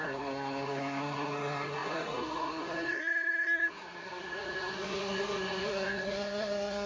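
Electric drive motor of a stator test bench spinning a flywheel and stator, a steady whine whose pitch rises slowly as the RPM is turned up. It gets briefly louder a little before halfway, then drops suddenly in loudness.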